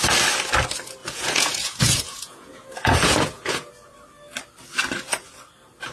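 Dry crinkling and rustling of dried and faux leaves and ribbon being handled and pressed onto a wooden craft board. About three seconds in there is one sharp, louder crack, followed by a few light clicks.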